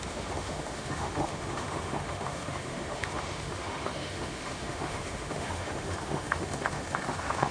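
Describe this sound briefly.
Water boiling in a stainless steel saucepan of green vegetables: steady bubbling with many small pops throughout.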